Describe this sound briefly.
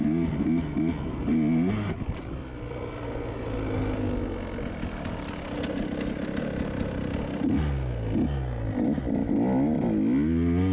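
Dirt bike engine being ridden on a trail, the revs rising and falling over and over as the throttle is opened and closed.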